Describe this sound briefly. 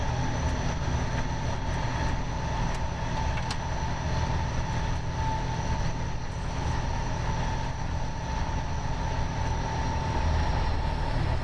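Diesel locomotive under way, heard from its cab.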